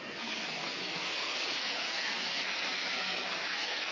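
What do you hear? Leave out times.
Waterfalls and stream cascades rushing over rock.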